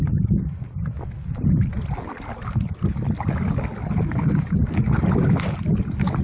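Wind buffeting the camera's microphone in uneven gusts of low rumble, with fainter splashing of water around a kayak as it is paddled.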